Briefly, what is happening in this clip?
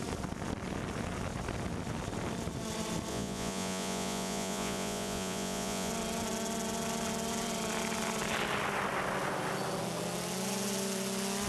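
Multirotor drone's electric motors and propellers humming steadily, the pitch of the hum shifting up and down as it manoeuvres.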